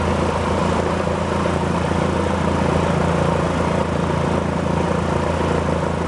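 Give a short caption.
A loud, steady engine-like drone with a deep, constant hum underneath, unchanging in level throughout.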